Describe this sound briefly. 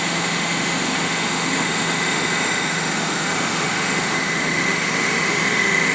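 A 1992 GMC Sierra pickup's engine idling steadily under the open hood, with a constant high whine over the running noise.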